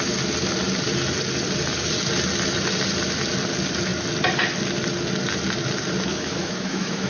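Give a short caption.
Wild leeks sizzling in a frying pan of hot oil with bacon and chili peppers, a steady sizzle as they are stirred with a wooden spatula.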